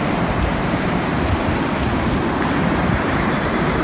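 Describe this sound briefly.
Fast-flowing mountain river rushing over rocks, a steady noise of water. A few faint clicks, footsteps on the river pebbles, come through it.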